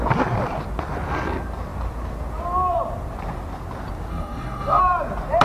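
Distant voices calling out, twice, over outdoor background noise, then one sharp crack near the end.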